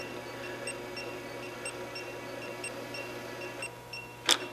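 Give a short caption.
Electric height-lift motor of an ADAS calibration frame running steadily as it raises the target crossbar.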